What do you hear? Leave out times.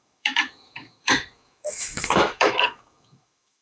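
Short metallic clicks and taps of a router-bit change on a CNC spindle: a wrench working the collet nut and the bit being handled in the collet.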